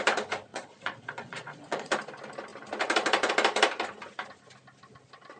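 Soapy cloth rag scrubbed hard, back and forth, on a barbecue's stainless steel edge. There are two spells of fast rubbing strokes, each about a second long, the second about two and a half seconds in, working at grease that is hard to shift.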